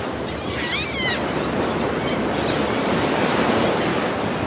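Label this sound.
ocean surf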